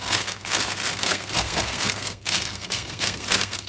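Parchment paper crinkling and rustling in irregular crackles as hands press and smooth it down over a ball of dough, flattening it into a square.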